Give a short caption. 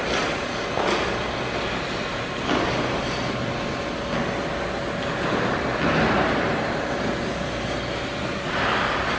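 Figure skate blades scraping and carving on rink ice during a single flip jump attempt.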